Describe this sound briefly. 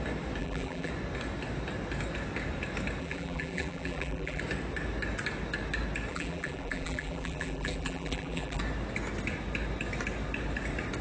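Class 57 diesel locomotive idling at a station platform: a steady low hum.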